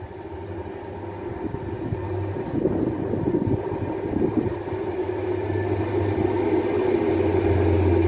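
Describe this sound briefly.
Class 73 electro-diesel locomotive running light engine.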